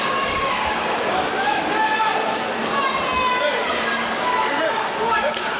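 People talking in a large hall over a low steady hum, with a few short knocks near the end.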